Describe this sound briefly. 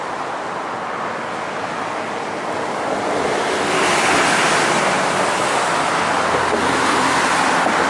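Road traffic going past: a steady wash of tyre and engine noise that swells and fades several times as vehicles pass.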